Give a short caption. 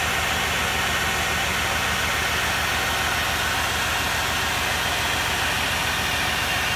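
Boxford A Mk 1 lathe running steadily under power, driven through a V-belt and step pulleys by a permanent-magnet DC treadmill motor on a PWM speed controller, with the spindle turning at about 720 rpm on the slower motor pulley.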